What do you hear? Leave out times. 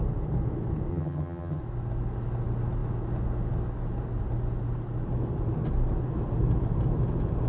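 Steady cabin noise of a car moving at road speed: a low engine hum under an even rumble of tyres and road.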